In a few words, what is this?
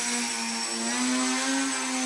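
RC plane motor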